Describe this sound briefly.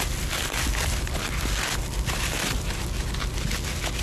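Irregular crackles and soft rustling clicks over a steady hiss and low hum.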